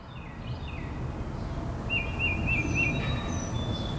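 Songbirds calling outdoors, fading in from silence. First comes a run of falling whistled notes, then about halfway through a quick series of four rolling trills and a few high thin whistles, all over a low steady rumble.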